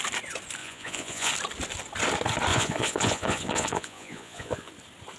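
Hands rubbing and squeezing wet, salted turtle meat in a plastic basin: a quick run of wet squelches and small knocks for about four seconds, the loudest near the end of that run, then it goes quieter.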